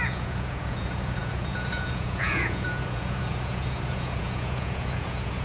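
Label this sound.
crow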